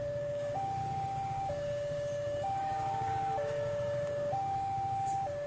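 Railway level-crossing warning alarm sounding its two-tone signal, alternating a higher and a lower tone about once a second, the sign that the barrier is down and a train is approaching. A low steady rumble runs underneath.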